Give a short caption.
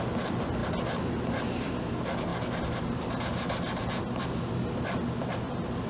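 Soft graphite drawing pencil scratching faintly across drawing paper in short, repeated strokes as a glass vase is outlined.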